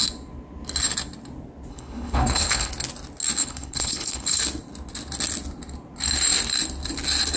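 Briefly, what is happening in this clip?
Plastic rhinestones, sequins and beads poured from a clear plastic cup, clattering and tinkling against each other in two long rattling showers, with scattered single clicks between them.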